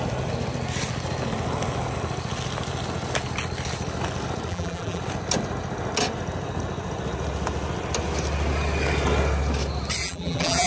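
Engine of a thermoplastic road line marking machine running steadily as it lays paint and sprays glass beads, a low even hum with a few scattered clicks. Near the end the hum drops away and sharper ticks and a short rising whine come in.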